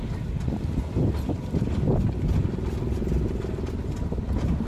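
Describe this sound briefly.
Vehicle driving along a village road.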